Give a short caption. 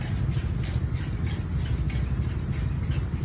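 Motor scooter and car engines idling in stopped traffic on a bridge, under a loud low rumble.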